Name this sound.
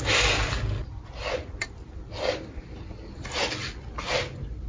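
rice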